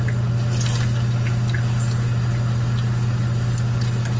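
Lemon juice trickling into a pot of broth as a lemon is pressed in a metal hand-held citrus squeezer, with a few faint clicks. A steady low hum is the loudest sound.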